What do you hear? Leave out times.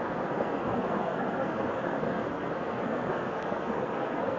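Steady rush of a stream's running water, an even hiss that doesn't change.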